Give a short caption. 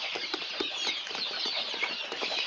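A crowded flock of young chickens cheeping and peeping continuously, many overlapping high calls at a steady level.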